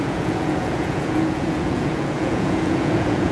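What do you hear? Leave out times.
Ocean surf: a steady, even rush of waves breaking on the shore, with no single wave standing out.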